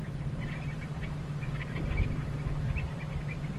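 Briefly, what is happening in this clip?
A feeding flock of common redshanks giving many short, soft calls, scattered and overlapping throughout, over a steady low hum.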